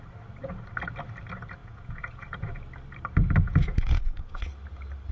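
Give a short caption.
Kayak moving across choppy lake water: water splashing and lapping against the hull under a steady low rumble of wind on the microphone.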